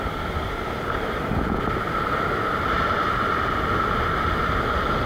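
Ocean surge washing and foaming over a rock ledge, a steady rushing noise with wind on the microphone. A faint steady high whine runs through it and grows stronger from about one and a half seconds in, just after a brief knock.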